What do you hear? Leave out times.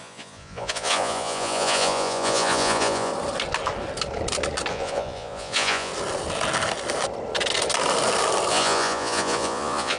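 Skateboard wheels rolling on concrete, broken by repeated sharp cracks of tails popping and boards landing.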